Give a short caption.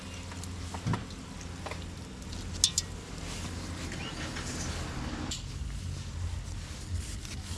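Hero Xpulse 200 4V motorcycle's single-cylinder engine running at low speed.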